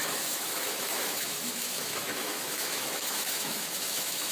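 Dry ice in a bowl hissing steadily with faint scattered crackles as a hand stirs it during the making of a model comet.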